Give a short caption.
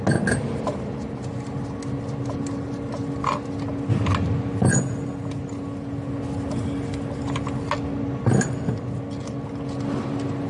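Metal clinks and knocks of steel injector puller tools being handled on a puller plate.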